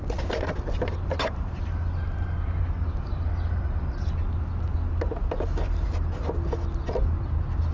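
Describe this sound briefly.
Toyota Yaris door-mirror glass being pried and pulled off its plastic backing clips.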